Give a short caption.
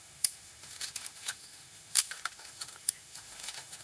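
Crisp fried appalams (papads) being snapped into pieces by hand over a steel tray: a string of sharp, irregular cracks and crackles, each one short.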